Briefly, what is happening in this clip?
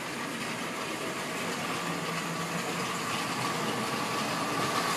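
Model railway trains running on the layout: the whirr of small electric locomotive motors and wheels rolling along the track.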